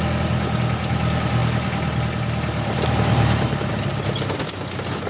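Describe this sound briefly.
Car engine running steadily.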